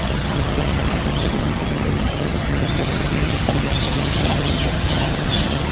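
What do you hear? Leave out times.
Small birds chirping over a steady low background rumble. The calls come as scattered short high chirps.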